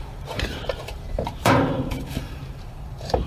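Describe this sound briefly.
Metal clanks from a large metal cooking pot and scrap being handled on a pickup truck's tailgate.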